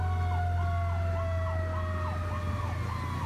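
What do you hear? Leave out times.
Fire truck sirens heard from inside the moving cab.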